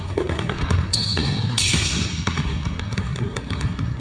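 A basketball dribbled hard and fast on a hardwood gym floor, a run of quick bounces, with a few brief high squeaks, the loudest about two seconds in.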